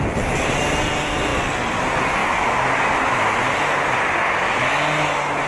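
Steady rolling and wind noise from a mountain bike coasting slowly on asphalt. A low, steady hum comes in about four and a half seconds in.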